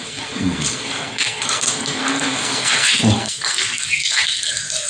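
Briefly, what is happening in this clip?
Water from a garden hose pouring into a motorcycle's coolant overflow tank to flush it, splashing and spilling onto the floor. Before the water takes over, a few sharp clicks of metal pliers working a hose clamp.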